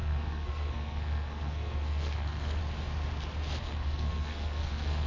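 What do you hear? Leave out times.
Steady low rumble and hiss of outdoor background noise.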